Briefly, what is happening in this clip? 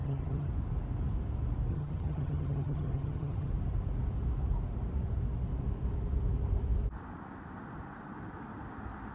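Vehicle driving noise: a steady, loud, low rumble of a car on the move.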